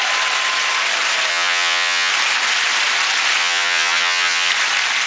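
Large studio audience applauding, a dense, steady clapping.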